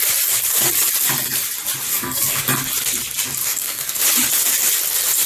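Crinkling and tearing plastic of instant ramen noodle packets being opened by hand, with scattered crackles as the dry noodle blocks are handled.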